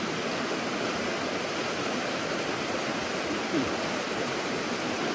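Small mountain trout creek running steadily over a shallow riffle, a continuous rushing of water. A single short thump rises above it about three and a half seconds in.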